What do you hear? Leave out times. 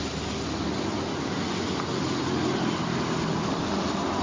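Diesel engine of a Hino 500 dump truck loaded with sand, pulling hard up a hill, over the hiss of tyres on a rain-soaked road.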